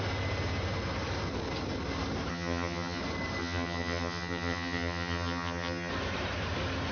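Amtrak GE Genesis P42DC diesel locomotives passing close by at speed, a steady loud engine drone over rail noise. A thin high whine slides down in pitch through the middle as the locomotives go by, and the passenger cars follow with wheel-on-rail noise.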